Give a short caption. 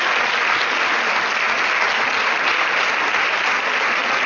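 Theatre audience applauding steadily through a curtain call.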